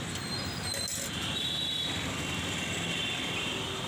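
Steady roadside traffic rumble, with a sharp click about a second in.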